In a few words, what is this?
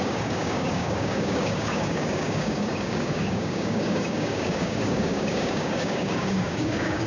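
freight train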